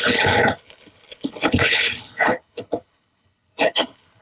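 Kitchen knife slicing slightly frozen chicken tenderloins on a plastic cutting board: several short scraping strokes, then a few sharp clicks of the blade meeting the board near the end.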